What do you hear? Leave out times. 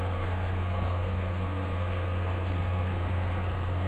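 Steady low electrical mains hum, with fainter higher steady tones over it.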